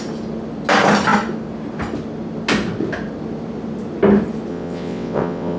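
Metal pots and pans clanking on the stovetop as they are moved around. The loudest clang comes about half a second in and rings briefly, followed by three smaller knocks spread over the next few seconds, over a steady low hum.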